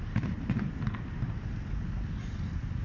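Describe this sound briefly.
Aerial firework shells bursting one after another in a continuous barrage. Frequent deep booms and sharp cracks come over a steady low rumble.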